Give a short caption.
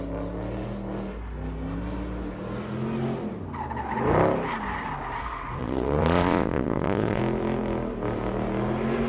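Muscle car doing donuts, its engine revving up and down again and again while the tyres screech against the pavement.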